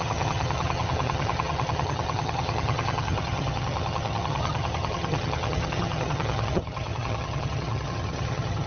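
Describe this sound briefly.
Power tiller's single-cylinder diesel engine running with a fast, even chugging.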